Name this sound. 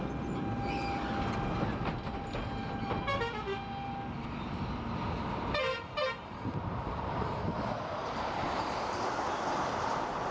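train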